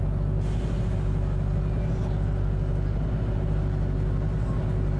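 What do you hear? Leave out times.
Steady low hum and rumble of a New Bus for London diesel-electric hybrid double-decker's drivetrain, as heard on the upper deck.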